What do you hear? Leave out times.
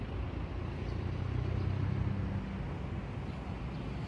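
Road traffic: a steady rumble of passing vehicle engines.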